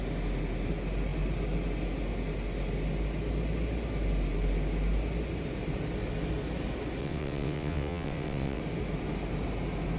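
Steady low rumble of a car's running engine heard from inside the cabin, with an even hiss over it.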